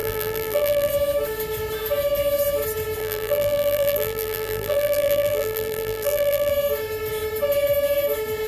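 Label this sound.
siren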